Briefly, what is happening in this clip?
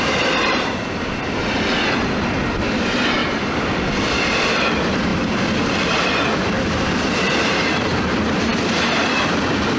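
Train rolling along the rails.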